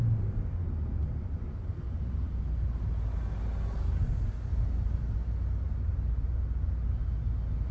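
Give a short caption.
Volkswagen Taigun GT's 1.5 TSI turbocharged four-cylinder petrol engine with stock exhaust, heard from inside the cabin while driving, over steady road noise.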